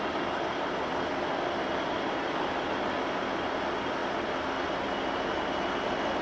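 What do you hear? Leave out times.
Class 66 diesel-electric locomotive with its two-stroke V12 engine running as the engineering train draws slowly closer, the sound growing gradually louder.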